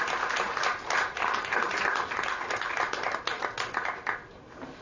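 Audience applauding at the end of a talk, a dense spatter of hand claps that dies away about four seconds in.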